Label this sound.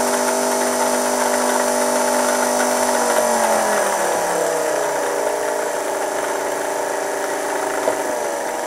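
electric motor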